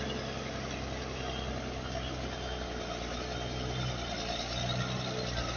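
Caterpillar D6D crawler dozer's diesel engine running with a steady low drone while the dozer pushes wet clay with its blade.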